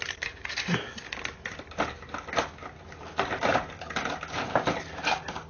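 Small makeup tube and its cardboard box being handled: an irregular run of light clicks, taps and rustles as the product is packed back into its box.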